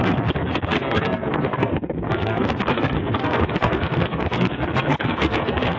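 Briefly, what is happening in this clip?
Wind buffeting a phone's microphone over the road rumble of a Honda CR-V driving downhill on an unpaved road; a loud, harsh, steady noise with no engine note standing out.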